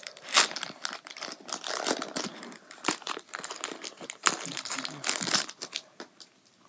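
Foil Pokémon card booster pack wrapper crinkling and tearing as it is pulled open, a string of sharp crackles that stops about five and a half seconds in.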